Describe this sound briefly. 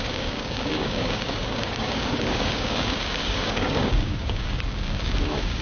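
Heavy rain pelting a car's roof and windshield, heard from inside the cabin, over a steady low rumble of the car driving on the wet road.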